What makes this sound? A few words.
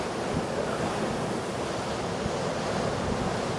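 ocean waves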